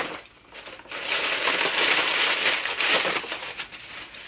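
Paper crinkling and rustling as hands rummage inside a paper gift bag to pull out a present. It starts about a second in and goes on for about three seconds.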